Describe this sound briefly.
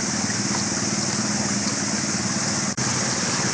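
Adventure motorcycle engine idling steadily while the bike is walked through a shallow rocky stream.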